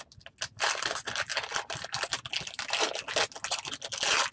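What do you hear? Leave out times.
Foil trading-card pack being handled and torn open by hand.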